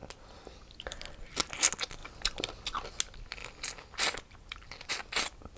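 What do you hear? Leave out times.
Close-up eating sounds of a person chewing and biting into prawn and curried rice eaten by hand: wet chewing with irregular crunches and smacks.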